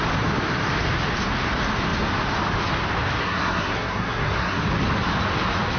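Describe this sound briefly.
The four jet engines of a Boeing 747 freighter running steadily as it moves along the runway: a constant deep, rushing roar with no breaks.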